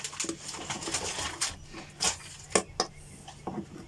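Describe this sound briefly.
A kitchen knife and frozen strawberries being handled on a plastic cutting board.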